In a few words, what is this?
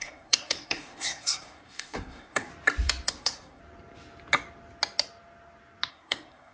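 paper crinkling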